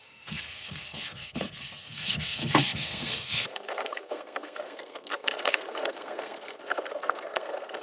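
Cloth rubbing over a turned olive ash bowl on the lathe, wiping the freshly sanded wood down with isopropyl alcohol. The rubbing changes abruptly about three and a half seconds in and carries scattered light clicks after that.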